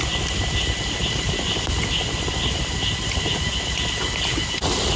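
Insects chirring steadily in a high, pulsing drone, with one sharp click about two seconds in.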